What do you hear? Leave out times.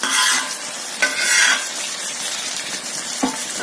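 Pork curry with potatoes and pumpkin sizzling in a black kadai, frying in the pork's own rendered fat with no oil added.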